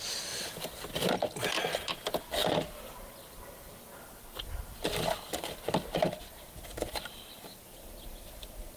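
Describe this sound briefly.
Hands handling hard plastic and metal parts while fitting an RC boat's radio box and pushrod boot.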